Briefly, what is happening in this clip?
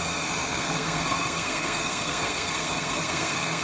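Small pressure-fed rocket engine with a converging-diverging bell nozzle, about 100 kg of thrust, lighting in a hard start: the tanks are pressurised before the main propellant valves open.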